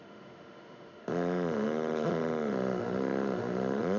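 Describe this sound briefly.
Light-dependent-resistor-controlled avalanche oscillator.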